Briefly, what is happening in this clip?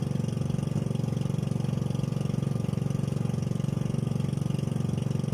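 Steady engine drone, running evenly with no change in speed.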